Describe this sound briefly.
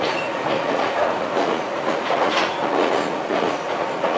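Inside the carriage of a Meitetsu electric train running at speed: a steady rumble of wheels on the track, broken by irregularly spaced clicks and knocks from the wheels and track.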